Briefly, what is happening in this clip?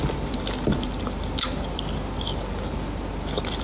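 A person biting into and chewing food close to the microphone, with a few soft, short crunches and clicks over a low steady hum.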